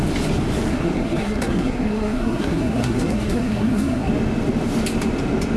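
PCC tram running on its rails: a steady low rumble of wheels and running gear with a constant hum, and sharp clicks now and then from the track.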